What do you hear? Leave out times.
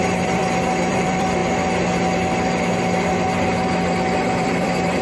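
1943 American Pacemaker 20x48 engine lathe running steadily with a low hum, turning a metal flange.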